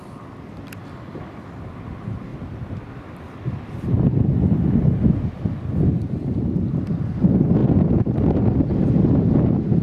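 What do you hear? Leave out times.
Wind buffeting the microphone.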